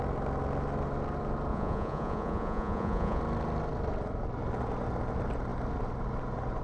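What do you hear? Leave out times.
Motorcycle running at road speed, its engine note drifting up and down, under a steady rushing noise.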